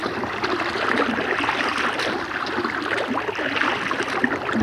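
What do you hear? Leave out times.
Kayak paddle splashing steadily in calm river water, with a few dull low thumps.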